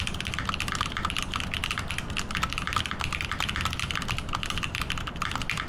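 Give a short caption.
Steady, continuous typing on an Obliterated75 mechanical keyboard with lubed Drop Holy Panda tactile switches in an FR4 plate and GMK Cafe ABS keycaps: a dense, unbroken stream of key clacks.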